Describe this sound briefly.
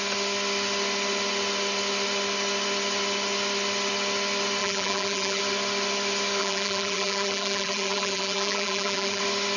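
AL960B metal lathe running steadily with its collet chuck spinning, a constant motor and gearbox whine over a low hum.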